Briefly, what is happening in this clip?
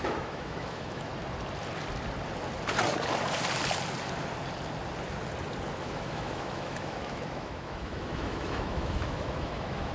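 Steady low hum of a docked car ferry's engines under wind buffeting the microphone and the sound of waves at the quay.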